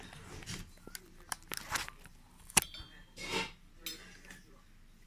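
Scattered light clicks and knocks of small objects being handled, with one sharper knock about two and a half seconds in.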